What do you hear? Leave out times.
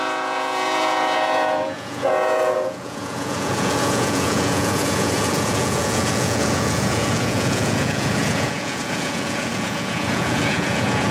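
Diesel freight locomotive's air horn, several notes sounding together.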